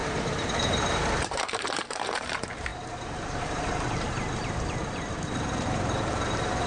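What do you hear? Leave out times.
A car tyre rolling over and crushing aluminium drink cans and plastic juice bottles: a series of sharp cracks and crunches, in separate clusters, over a steady background noise.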